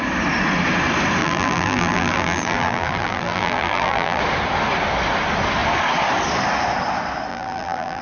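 East Midlands Trains HST (InterCity 125) passing through the station at speed without stopping: the diesel power car and coaches' wheels on the rails make a loud rush that builds at the start, holds for about seven seconds, then eases off as the train goes by.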